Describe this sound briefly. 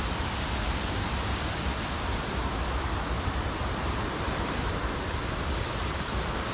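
Water pouring over a tiered stone waterfall wall into a pool below: a steady, unbroken rush of falling water.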